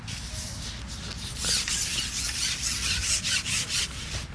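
A long carbon fishing pole being pushed out over the water, sliding and rubbing in a run of scraping strokes that start about one and a half seconds in and last roughly three seconds.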